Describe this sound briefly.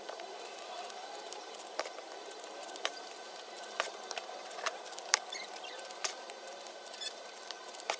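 Large scissors snipping and clicking: a scatter of short, sharp clicks at irregular intervals over a faint steady background.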